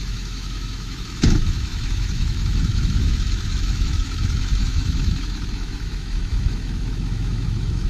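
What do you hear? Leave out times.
A 7.3-litre Power Stroke turbo diesel V8 idling steadily, heard as a low hum.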